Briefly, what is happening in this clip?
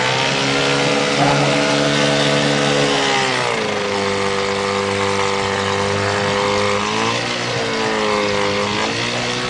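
Evinrude Yachtwin two-stroke outboard motor running steadily at low speed.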